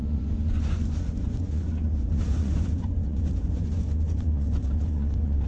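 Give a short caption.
Steady low machinery drone.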